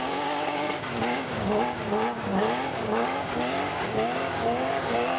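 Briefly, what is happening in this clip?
Toyota Land Cruiser GX engine revving hard as the SUV drifts and spins its tyres.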